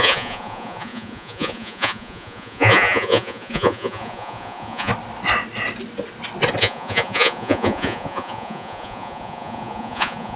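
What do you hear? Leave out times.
Small screwdriver working the screws of a Zero Tolerance 0560 folding knife: scattered light clicks and taps of the bit in the screw heads and the knife shifting on the desk, with a few louder knocks. The screws are tight from the factory and are being broken loose.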